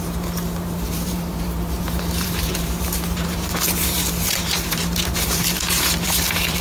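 Paper rustling and crinkling as hands handle the pages, tags and pockets of a handmade paper journal. It is faint at first, with scattered soft rustles and clicks from about halfway through as the page is turned. A faint steady hum runs underneath.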